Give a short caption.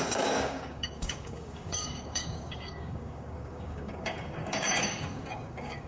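Scattered metallic clinks and clanks, several of them ringing briefly, from the steel rear axle, leaf spring and tools being knocked together as the axle is lowered onto the new leaf spring and guided into place.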